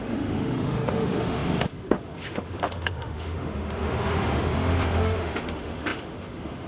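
Steady low rumble like passing road traffic, swelling for a couple of seconds mid-way, with a cluster of light clicks and taps about two seconds in and two more near six seconds, as tools are handled during soldering work on a TV circuit board.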